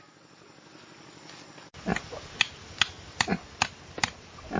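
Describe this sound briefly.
Claw hammer striking a bamboo and wooden stake frame as it is knocked together.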